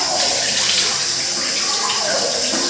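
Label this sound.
water tap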